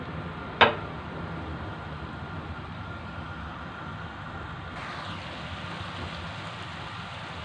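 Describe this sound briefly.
Grated carrots sizzling steadily in butter and olive oil in a frying pan.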